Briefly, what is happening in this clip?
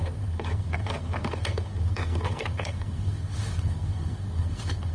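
Hands unpacking a camera: scattered clicks, taps and rustles of cardboard packaging and a plastic accessory bag, over a steady low hum.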